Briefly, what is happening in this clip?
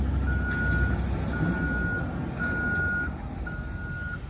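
2001 GMC W350 cab-over dump truck reversing.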